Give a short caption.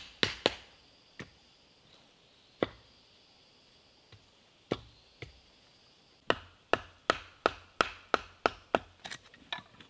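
A steel carving blade chopping into fresh green wood: sharp knocks in quick bursts of several strikes, with pauses between bursts.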